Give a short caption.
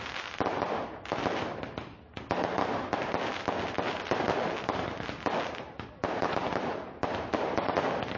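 Aerial fireworks bursting and crackling in a rapid, nearly continuous barrage, broken by a few short lulls.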